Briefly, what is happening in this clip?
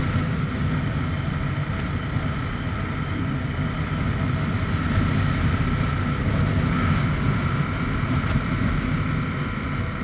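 Aprilia RSV 1000 R's V-twin engine running at road speed, mixed with wind rushing over the microphone.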